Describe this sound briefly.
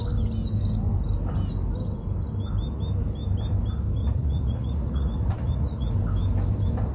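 Small birds chirping.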